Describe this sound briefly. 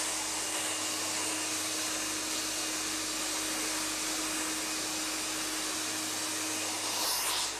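Handheld hair dryer blowing steadily on hair, with a steady motor hum under the rush of air.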